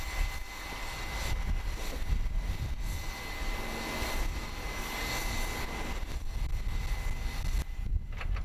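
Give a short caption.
Steady low rumble of heavy tow-truck diesel engines running, with wind buffeting the microphone and a faint steady whine over it.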